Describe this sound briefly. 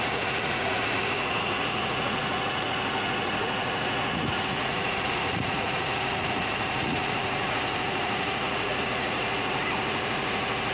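A steady engine-like hum, running idle without change.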